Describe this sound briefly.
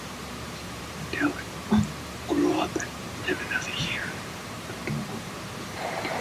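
A man whispering in short, quiet phrases over a faint steady hiss.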